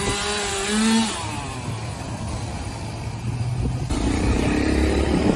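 A small engine revving, its pitch dipping and rising for about two seconds, then settling into a low steady hum. Noisier sound with scattered clicks follows near the end.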